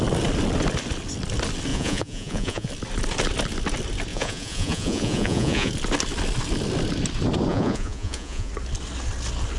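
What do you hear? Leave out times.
Giant Trance Advanced 1 mountain bike ridden along a dirt and rock trail: steady wind rush on the GoPro microphone and tyre noise, with frequent rattles and knocks from the bike over the bumps.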